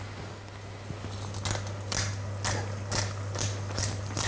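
Hand-twisted pepper mill grinding peppercorns over the pot, making short crunching clicks about twice a second that start about one and a half seconds in.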